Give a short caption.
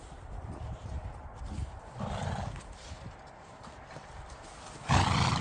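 A horse walking on snow-covered ground, its hoofsteps soft and irregular.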